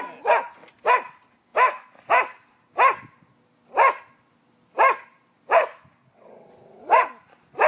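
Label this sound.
dog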